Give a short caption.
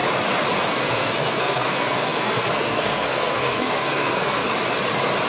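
Steady roar of a large waterfall with a deep rumble.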